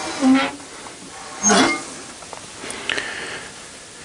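Cast-iron wood-burning stove door being swung open: a short creak just after the start, then a louder, sharper scrape a little before two seconds, with faint handling noise near the end.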